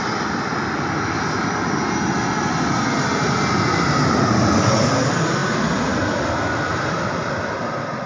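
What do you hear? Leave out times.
Airbus A320neo's Pratt & Whitney geared turbofan engines on final approach, passing low overhead.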